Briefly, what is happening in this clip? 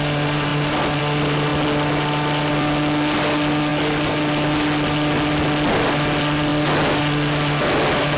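Skybug RC model plane's motor and propeller heard up close from under the wing, running at a steady pitch in flight.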